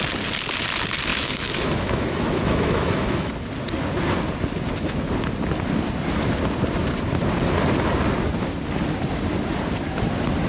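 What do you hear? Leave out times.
Storm wind gusting against a Soulo BL tent, heard from inside: a loud, unbroken rushing that swells and eases with each gust as the fabric is buffeted.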